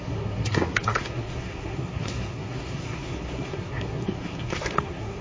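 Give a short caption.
A few short rustles and sharp taps as small fish are picked out of a wet cast net lying on dry leaves, over a steady low outdoor background.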